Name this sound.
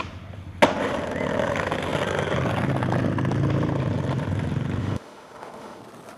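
skateboard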